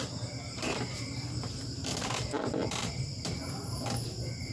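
A steady chirring chorus of crickets, broken by a series of knocks and creaks from a padded wooden exercise bench as a man sits down on it. The knocks come thickest and loudest about two to three seconds in.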